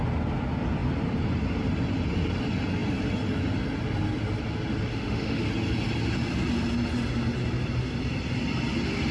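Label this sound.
train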